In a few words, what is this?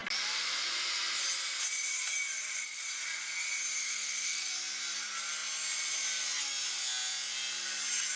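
circular saw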